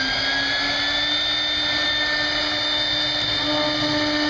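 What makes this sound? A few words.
CNC router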